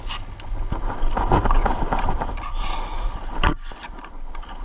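A fishing rod and reel being worked as a steelhead is brought up into an ice hole: irregular mechanical clicking and rattling, with water splashing at the hole. A single sharp knock comes a little over halfway through.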